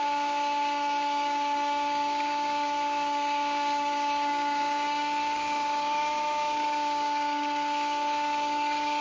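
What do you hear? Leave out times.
Electric motor and propeller of a stock Nitroplanes Easy Hawk RC plane, picked up by its onboard audio transmitter.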